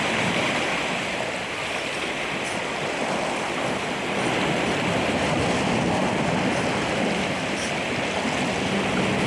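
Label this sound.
ocean waves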